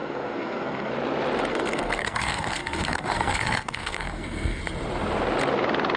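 Helicopter hovering close by with a bridge cable slung beneath it. Its rotor and engine noise is steady and grows slowly louder, with scattered crackles and clicks in the middle.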